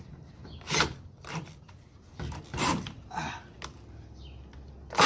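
Scattered clicks and knocks of a cordless drill being handled and set against a metal door hinge. Near the end the drill starts up suddenly and loudly with a rising whine, turning in reverse to back out a stripped screw.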